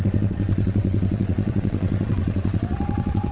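Motorcycle engine running at low, steady revs, its firing coming as rapid, even pulses. A steady high tone joins in about two and a half seconds in.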